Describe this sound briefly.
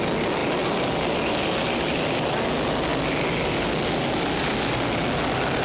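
Several 240cc go-kart engines running together around an indoor track, a steady loud din that rises and falls a little as karts pass.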